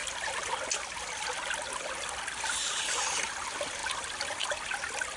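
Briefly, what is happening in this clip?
Steady trickling of a small forest stream, with a few sharp clicks over it.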